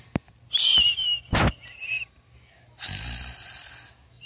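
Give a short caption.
Handling noise: a few sharp knocks as plastic toy figures and the camera are moved about on a wooden table.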